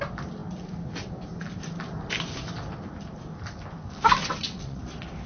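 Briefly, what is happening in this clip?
Hens clucking softly.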